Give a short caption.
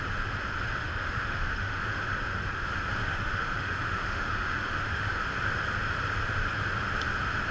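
Steady rush of wind over a moving camera's microphone, with low rumble of tyres rolling on asphalt and a strong hiss.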